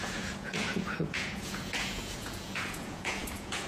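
A series of light, sharp clicks and taps, about seven spread unevenly over a few seconds, over faint room tone.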